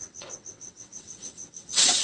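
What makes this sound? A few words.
cricket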